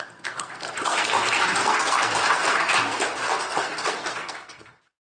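Audience applauding: a dense patter of many hands clapping that builds over the first second, holds, then fades and stops about five seconds in.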